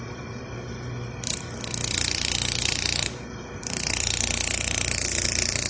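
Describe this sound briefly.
Welling PG evaporator fan motor switched on during a bench test.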